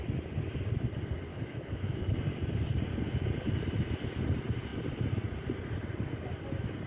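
Distant jet airliner engines rumbling steadily as the aircraft rolls along the runway, with wind buffeting the microphone.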